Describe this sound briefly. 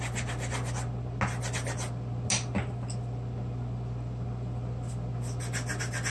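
A colored pencil scribbling rapidly back and forth on paper on a clipboard, a steady scratchy rubbing of many quick strokes, over a steady low hum.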